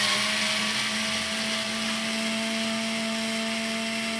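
Cordless electric screwdriver running steadily, backing a screw out of an RC truck's plastic chassis, with a constant motor whine.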